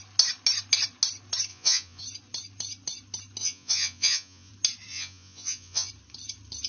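A metal spoon scraping and tapping against the rim and inside of a bowl in quick repeated strokes, about three a second, as the last of the beaten egg is scraped out into the frying pan.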